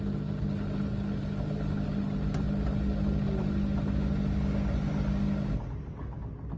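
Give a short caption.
LG DirectDrive front-loading washing machine turning a heavy wet carpet in its drum: a steady hum over a rushing, churning noise.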